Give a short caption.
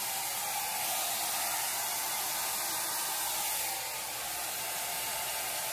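Handheld hair dryer running steadily, blowing air onto a wet painted canvas.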